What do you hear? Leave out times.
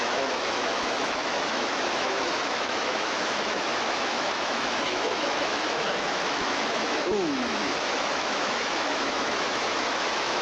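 Steady, unbroken rush of water flowing through a limestone cave stream.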